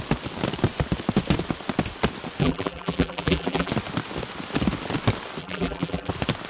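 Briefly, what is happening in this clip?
Hailstones falling on spruce branches and the forest floor in a hail shower.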